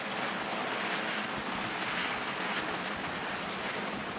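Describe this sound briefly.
Sikorsky S-61 helicopter's rotor and twin turboshaft engines running loud and steady.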